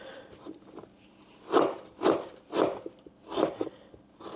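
Knife chopping on a cutting board: five separate chops, starting about two seconds in and coming at an uneven, unhurried pace.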